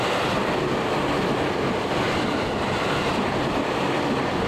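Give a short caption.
E653 series electric limited express train passing at speed, its wheels clattering over the rail joints.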